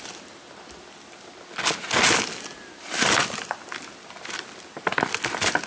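Hotcake mix shaken out of its package into a bowl: four short bursts of rustling and crinkling, the loudest about three seconds in.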